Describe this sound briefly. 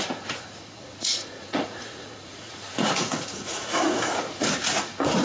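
Large taped cardboard box being opened by hand: the cardboard flaps are pulled open and handled, with rustling and scraping and a run of sharp knocks and clicks.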